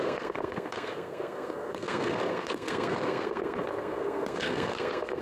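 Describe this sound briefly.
A consumer firework battery (Röder Blackboxx 'Süßes Gift') firing shot after shot, with bursts of stars and dense crackling.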